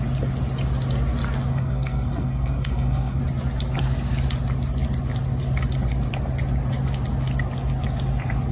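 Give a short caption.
A cat chewing and lapping shredded chicken wet food in gravy: a quick run of small wet clicks and smacks.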